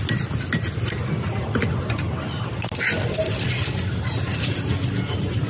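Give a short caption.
Light metallic clicks and taps of a screwdriver and loose parts on a rusty overlock sewing machine's mechanism as it is taken apart.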